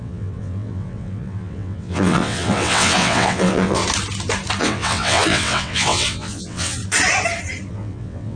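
Water splashing and sloshing in a bubble-filled bathtub as a cat falls in and thrashes about, a busy run of splashes starting about two seconds in and lasting several seconds. A steady low hum underlies it and stops abruptly near the end.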